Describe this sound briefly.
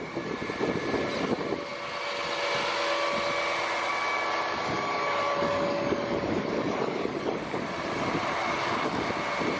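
Tilt-tray truck's engine and hydraulics running steadily, with a faint whine over the engine noise, as the loaded tray is brought level.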